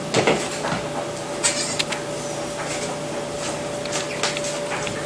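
Newborn goat kids' small hooves tapping and scrabbling on a wooden floor as they tussle over a teddy bear, with scattered knocks and clicks. A steady hum runs underneath.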